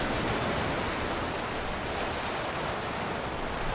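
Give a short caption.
Ocean surf breaking and washing over a rocky shore. The rush of water swells and ebbs with each wave.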